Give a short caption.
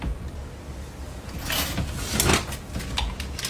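Rummaging through clothes on hangers in a closet.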